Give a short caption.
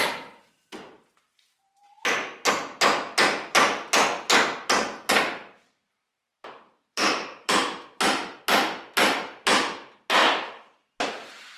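Claw hammer driving nails into reclaimed wooden wall boards.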